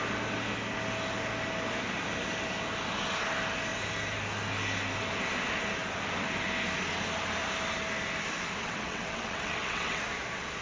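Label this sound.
jet engine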